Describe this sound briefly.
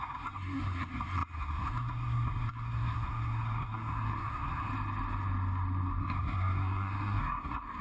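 Sports racing car's engine running hard on track, heard from onboard over wind and road noise.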